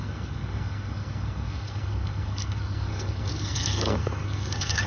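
Engine oil dipstick being handled and drawn out of its tube: light metallic scraping and clicks about three and a half seconds in and again near the end, over a steady low hum.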